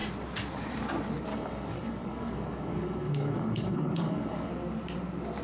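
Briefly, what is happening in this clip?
Pen writing on paper at a desk.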